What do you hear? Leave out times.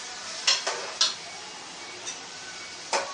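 Metal spoon stirring chicken in sizzling yogurt gravy in a metal cooking pan, scraping and clinking against the pan over a steady sizzle.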